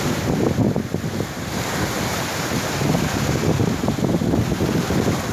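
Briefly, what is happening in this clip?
Wind buffeting the microphone over the wash of sea surf breaking on the beach.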